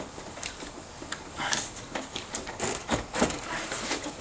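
A plastic vacuum check valve being pushed and worked into its rubber grommet on the brake booster of a BMW E46: rubbing and scraping with a few light knocks, loudest about three seconds in.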